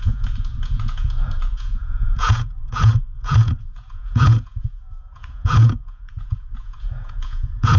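Airsoft rifle fired in single shots: seven sharp reports at uneven intervals, from about two and a half seconds in. Before them come light rustling and small clicks.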